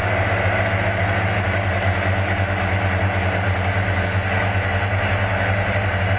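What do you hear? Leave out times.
Steady, unbroken hum of a single-rotor T580 model helicopter's motor and rotor in flight, picked up close by its onboard FPV camera and holding one pitch throughout.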